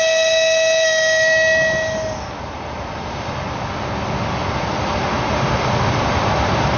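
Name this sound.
electric locomotive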